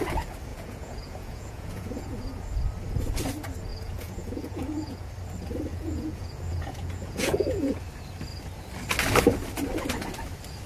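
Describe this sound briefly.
Homer pigeons cooing repeatedly in a loft, low pulsing coos one after another, with a few short bursts of rustling noise in between.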